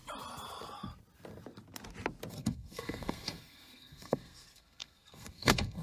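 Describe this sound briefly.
Knocks, clicks and rustling as a person climbs out of a truck-bed camper.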